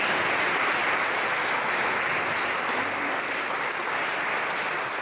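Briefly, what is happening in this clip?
Audience applauding steadily, the clapping gradually dying down over the last part.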